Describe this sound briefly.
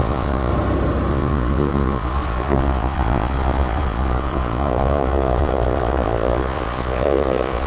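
Wind rushing and buffeting over the microphone of a moving scooter, with a low rumble and gusty swells.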